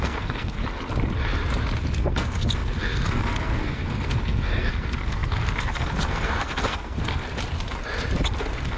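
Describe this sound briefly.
Mountain bike riding down a trail: wind buffeting the microphone as a steady rumble, with the tyres rolling over the trail surface and the bike rattling and knocking over bumps throughout.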